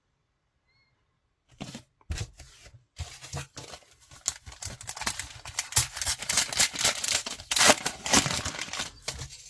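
Plastic wrapper of a Match Attax trading-card packet being torn open and crinkled by hand. It starts about one and a half seconds in as irregular crackling and grows busier before dying away near the end.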